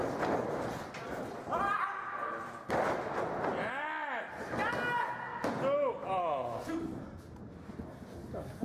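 Heavy thuds of wrestlers hitting the canvas of a wrestling ring, echoing in a large hall. Men's voices shout in between.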